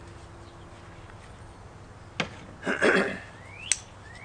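Handling and opening a plastic two-stroke oil bottle. There is a click, a loud rustling scrape, then two short rising squeaks that each end in a sharp snap.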